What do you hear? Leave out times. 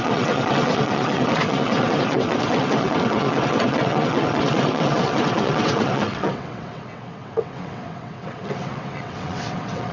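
Udon noodle-cutting machine running with a fast, regular mechanical clatter as it slices rolled dough into noodles.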